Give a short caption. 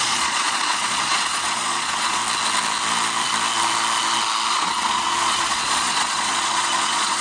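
Craftsman V20 10-inch battery chainsaw cutting into a dense hardwood stump.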